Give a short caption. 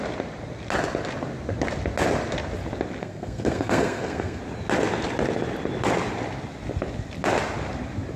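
Aerial firework shells bursting.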